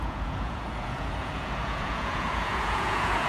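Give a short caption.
Street traffic at a city intersection.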